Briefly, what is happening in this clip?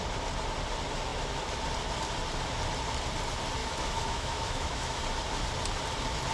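Car engine idling as the car rolls slowly forward, a steady low rumble.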